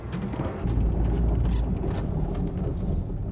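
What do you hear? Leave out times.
A few light clicks and knocks, from the plastic tool tub being unlatched in the pickup's bed.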